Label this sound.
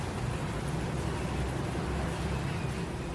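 rain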